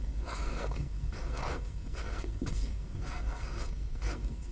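Felt-tip pen writing letters on paper: a faint, quick series of short scratching strokes.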